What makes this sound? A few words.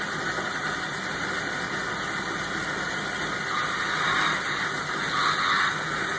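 truck engine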